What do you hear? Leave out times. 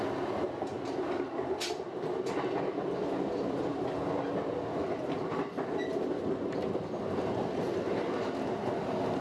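JR West 521 series electric train running, heard inside the passenger car: a steady rumble of wheels and running gear on the track, with occasional sharp clicks from the wheels passing rail joints.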